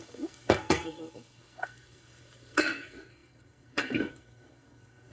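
Kitchenware clattering: four sharp knocks, two close together about a second in, another near three seconds and a last one at four seconds.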